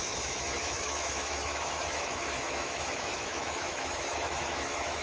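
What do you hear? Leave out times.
Corded electric rotary hammer drill running under load, boring through a wall with a long bit.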